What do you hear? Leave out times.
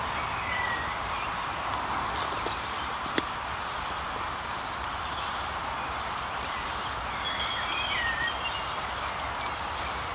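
Birds singing in open countryside, short scattered phrases over a steady outdoor background hiss and low rumble.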